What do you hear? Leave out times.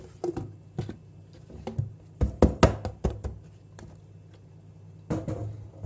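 Hands handling plastic kitchen containers, a big yogurt tub and a lidded plastic jug, giving a run of sharp knocks and clicks.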